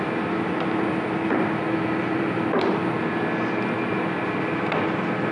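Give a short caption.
Monarch engine lathe headstock being shifted through its gears.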